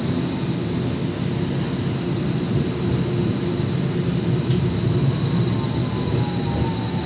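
Portland streetcar heard from inside the car: a steady low rumble of the running car with a thin high whine over it. About four and a half seconds in, the electric motor whine slides down in pitch as the car slows.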